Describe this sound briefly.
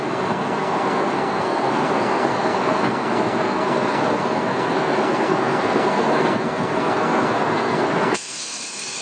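1995 Mack RD688S dump truck's diesel engine running steadily, with a steady hum, while the hydraulic hoist raises the dump body.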